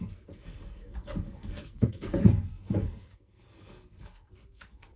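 Handling noise from a plastic shower-drain fitting and its hose being pushed and worked into place, with several louder knocks about two to three seconds in, then quieter rustling.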